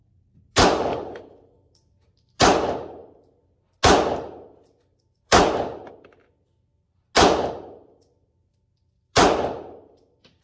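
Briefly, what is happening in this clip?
Pistol shots fired one at a time, each a sharp crack with a short ringing tail.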